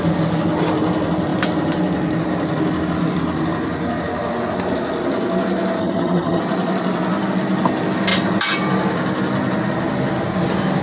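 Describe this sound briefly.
A steady low hum with a faint pitched drone in a small tiled room.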